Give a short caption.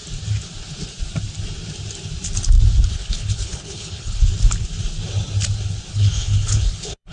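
Hikers' footsteps on a narrow dirt-and-grass mountain trail, with scattered crackling clicks from twigs and dwarf shrubs, over a steady outdoor hiss.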